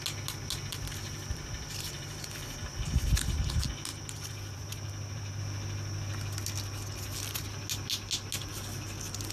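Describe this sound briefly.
Sharp clicks and taps of small toy playset pieces being handled, some alone and some in quick runs of three to six, over a faint steady low hum.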